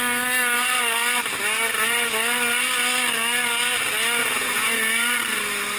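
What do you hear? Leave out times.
Snowmobile engine running at speed, its pitch wavering up and down with the throttle.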